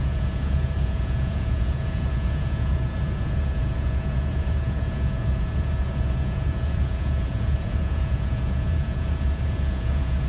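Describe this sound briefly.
Helicopter in flight heard from inside the cabin: a loud, steady low drone from the rotor and engine, with a constant high whine over it.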